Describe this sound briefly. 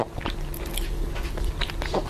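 Close-miked eating sounds: biting into and chewing a chocolate mochi (glutinous rice ball), with wet, sticky mouth sounds and many small clicks over a steady low hum.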